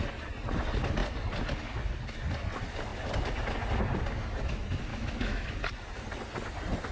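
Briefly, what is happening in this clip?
Mountain bike rolling fast down a dirt trail, heard close up from the bike rider: a continuous rumble of tyres on dirt with the frame and components rattling over roots and stones.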